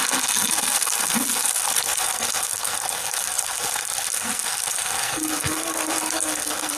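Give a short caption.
Msemen flatbread frying in its own oil and butter on a cast-iron pan: a faint, steady sizzle with fine crackling, and a couple of light clicks from the spatula and pan.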